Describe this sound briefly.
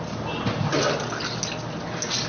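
A mouth being rinsed with water from a plastic bottle over a plastic bowl.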